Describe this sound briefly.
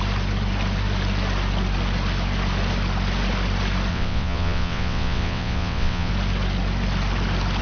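Outboard motor of a bass boat running steadily under way, with water and wind rushing past the hull.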